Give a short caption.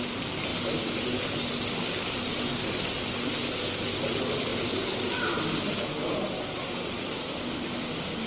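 Steady rush of running water, with faint, indistinct voices beneath it.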